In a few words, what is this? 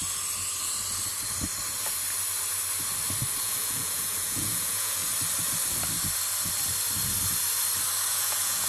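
steam inhaler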